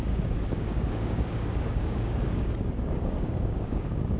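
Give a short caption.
Touring motorcycle riding at a steady speed: a steady low engine hum under heavy wind noise on the microphone.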